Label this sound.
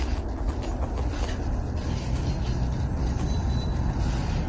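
puppy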